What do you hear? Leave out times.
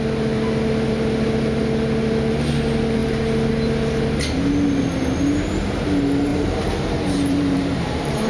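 A Cummins ISL9 diesel bus engine heard from inside the cabin, idling steadily.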